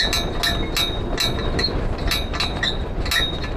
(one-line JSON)
{"title": "Castle Flag, R. do Castelo, Marvão, Portugal - Castle Flag", "date": "2019-06-15 15:48:00", "description": "Castle flag on the wind", "latitude": "39.40", "longitude": "-7.38", "altitude": "850", "timezone": "Europe/Lisbon"}